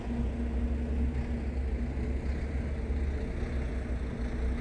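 Road traffic on a city street: a steady low engine rumble from passing and idling vehicles, with a faint steady hum that weakens during the second half.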